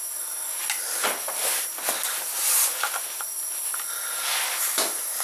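Screwdriver driving the air-filter screws on a Stihl MS 290 chainsaw: several sharp clicks and light scrapes of the tool against metal and plastic, over a steady high hiss.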